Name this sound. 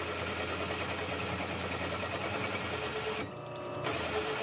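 drill press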